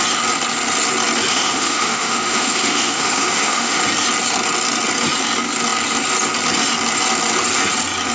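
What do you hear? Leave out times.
Super 8 film projector running: a steady, fast mechanical clatter from the film-transport mechanism, with hiss.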